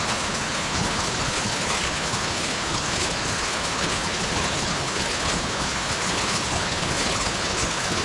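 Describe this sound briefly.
Steady rushing of flowing water, an even noise with no single impacts.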